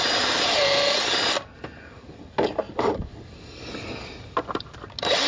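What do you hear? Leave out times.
Power drill with a 13/32 in. bit drilling out a stripped bolt hole in a metal engine-mount bracket for a Heli-Coil insert, the motor whining steadily with its pitch wavering slightly under load.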